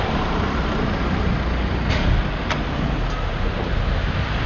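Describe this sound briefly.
Road traffic heard from a moving bicycle among cars and a city bus: a steady rumble of engines and tyres.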